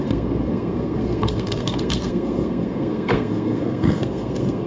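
A deck of Spanish-suited playing cards being shuffled by hand on a cloth-covered table, with light clicks and flicks of card edges. One sharper click about three seconds in is the loudest, all over a steady low hum.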